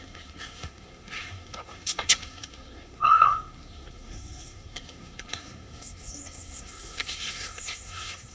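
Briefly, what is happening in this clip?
Jack Russell puppies playing on grass.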